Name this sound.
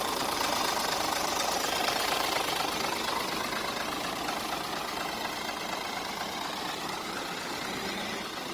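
reversing alarm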